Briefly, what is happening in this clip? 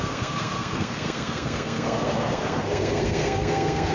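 Small fishing boat's engine running steadily under way, with water rushing past the hull and wind buffeting the microphone. The mix changes abruptly several times.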